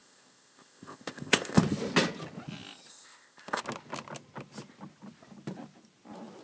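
Clunks, knocks and rattles of a motorhome's side entry door being opened and someone climbing the entry step into the cabin, loudest about a second or two in, then a run of lighter irregular knocks and clicks.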